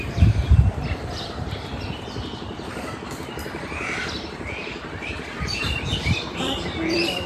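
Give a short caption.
Many small birds chirping and calling without a break.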